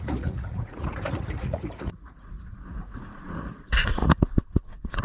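Wind rushing on the microphone and water noise around a small boat on open water. After about two seconds the noise drops suddenly, and near the end comes a quick run of sharp clicks and knocks.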